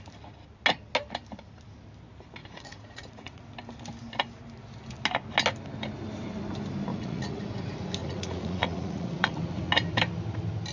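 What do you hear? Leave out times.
Ratchet of a torque wrench clicking in irregular runs as the outboard's propeller nut is tightened, with metal tool clinks against the nut.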